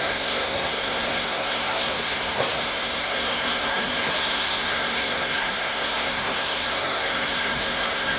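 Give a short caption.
Handheld hot-air plastic welding gun blowing steadily as it heat welds an overlap of TPO roofing membrane, a loud, even hiss with a faint steady whine.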